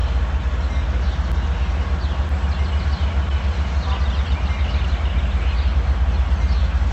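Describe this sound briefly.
Diesel locomotives, LIRR DM30AC units, idling in the distance: a steady low rumble.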